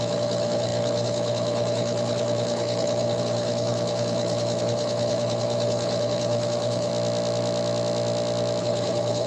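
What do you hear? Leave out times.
Tractor engine running at a steady idle, warming up before the silage blower is loaded.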